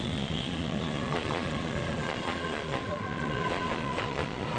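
Central Railway suburban EMU local train running past, a loud steady rumble with wheels clicking over rail joints from about a second in, and a thin steady whine above it.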